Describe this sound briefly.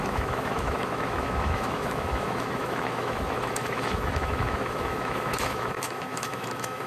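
Clams in broth at a rolling boil in a wok, bubbling steadily.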